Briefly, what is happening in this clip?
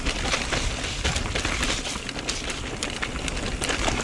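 Mountain bike being ridden down a dirt jump line: steady tyre and riding noise over the trail, with frequent small knocks and rattles from the bike.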